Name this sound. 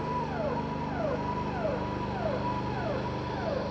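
siren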